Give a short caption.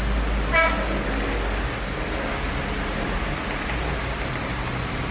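Steady background rumble and hiss of road and open-air noise around a railway crossing booth, heavy in the low end.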